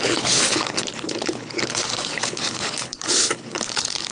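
Paper burger wrapper crinkling and rustling in the hands while a hamburger is bitten into and chewed close to the microphone, in many irregular crackles.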